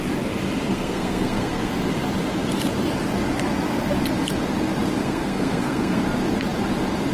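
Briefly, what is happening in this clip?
Cabin noise of a Boeing 777-300ER taxiing: a steady rumble and hiss from its GE90 engines at taxi power, heard inside the cabin behind the wing.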